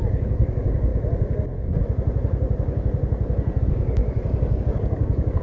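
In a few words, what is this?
scooter engine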